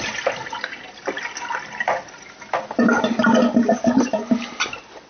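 Rinse water draining and splashing out of an Air Still Pro's plastic body into a sink as it is tipped, with light clicks and knocks of its plastic parts against the sink.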